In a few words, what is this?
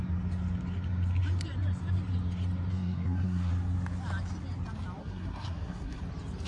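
engine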